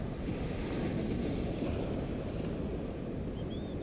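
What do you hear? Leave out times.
Small waves breaking and washing up the sand at the water's edge, with wind buffeting the microphone.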